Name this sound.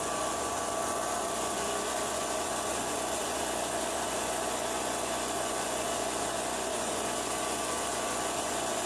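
portable generator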